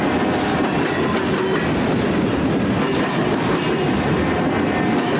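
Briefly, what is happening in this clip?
Freight train of covered hopper cars rolling past at close range: loud, steady noise of steel wheels running on the rails, with no let-up as car after car goes by.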